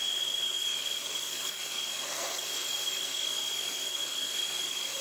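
Drilling machine spindle roughing a hole through a stack of steel baffle plates at 1500 RPM under coolant mist: a steady loud rush of noise with a high whine that stops near the end.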